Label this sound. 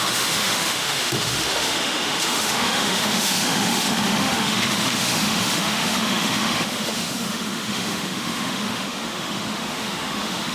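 cleaver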